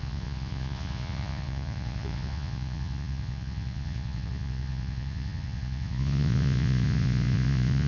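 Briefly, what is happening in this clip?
Honda cruiser motorcycle engine idling steadily just after being started.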